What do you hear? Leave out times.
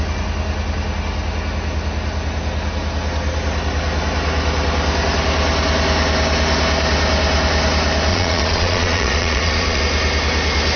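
Chevrolet Avalanche's 5.3-litre V8 idling steadily, a low even rumble.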